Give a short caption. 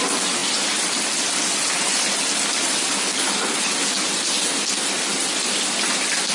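Steady rain falling, a constant hiss with scattered drops heard as light ticks.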